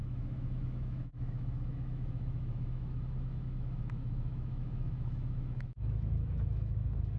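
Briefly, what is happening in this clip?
Van engine and road noise heard from inside the cabin.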